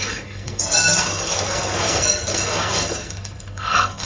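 Dried legumes used as baking weights pouring from parchment paper into a glass bowl: a rattling, clinking rush lasting about two seconds, with the paper crinkling.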